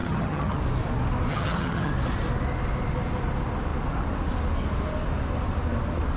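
Steady low rumble of car and road noise, with a whoosh of noise that swells and fades in the first few seconds.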